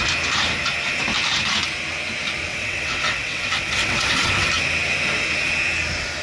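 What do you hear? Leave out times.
Ortur diode laser engraver at work: a thin, steady high whine from the machine.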